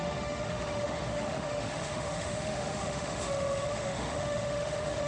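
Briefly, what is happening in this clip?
JR West 223 series electric train running steadily at speed, heard from inside the leading car: a continuous rumble of the wheels on the track with a steady whine over it.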